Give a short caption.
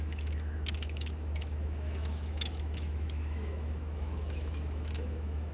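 Plastic clothes hangers pushed along a clothes rack by hand, clicking and clacking irregularly as they knock together and slide. A steady low hum lies under them throughout.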